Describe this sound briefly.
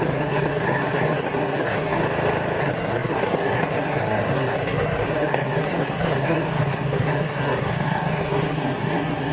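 Small Honda petrol engine of a Muck Truck mini dumper idling steadily.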